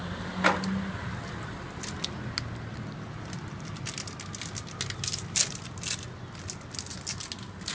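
A bar of soap being unboxed and unwrapped: irregular crackles and clicks of its cardboard box and wrapper, over a low steady hum.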